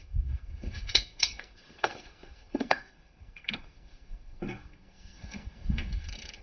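Scattered metallic clinks and knocks of a socket and long ratchet handle being fitted onto a Trabant 601 front hub nut.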